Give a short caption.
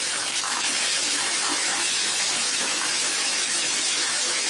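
Waterfall: a steady, even rush of falling water, a constant hiss with no breaks.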